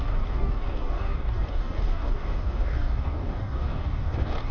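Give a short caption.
Wind rushing over a helmet-mounted microphone while riding an electric dirt bike across loose dirt, with a faint steady motor whine and tyre noise underneath.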